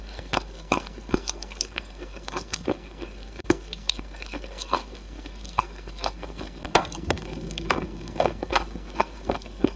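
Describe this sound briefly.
Close-miked bites and chewing of a coated cheesecake-style dessert bar: a dense, irregular run of sharp crackly crunches and wet mouth clicks. A steady low hum runs underneath.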